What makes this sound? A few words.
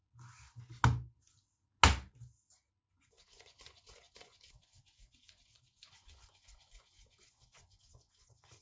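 screwdriver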